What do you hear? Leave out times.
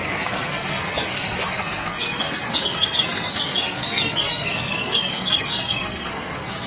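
Several birds chirping and singing over a steady background hiss.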